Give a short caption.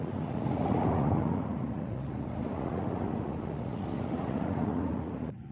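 Race team cars with bicycles on their roof racks driving past on a narrow road.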